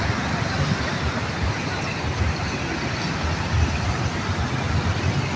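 Steady rainy street ambience: an even hiss of rain with the low sound of traffic passing on the wet road.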